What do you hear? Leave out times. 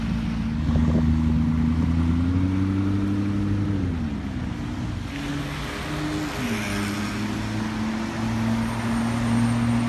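McLaren P1's twin-turbo V8 running in slow traffic, mostly steady near idle.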